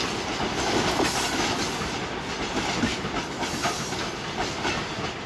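Wheels of a freight train's open coal wagons clattering and knocking on the track as the last cars pass and draw away, the rumble fading steadily.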